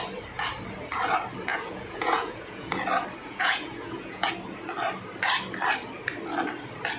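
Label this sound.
spoon stirring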